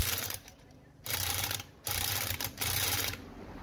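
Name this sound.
hand tool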